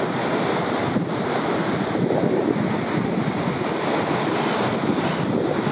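Breaking ocean surf, a steady rushing wash of water, with wind blowing on the microphone.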